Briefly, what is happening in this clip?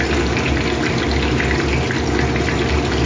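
Hot oil sizzling and bubbling steadily around several whole fish frying in a pan, with fine crackling throughout. A steady low hum runs underneath.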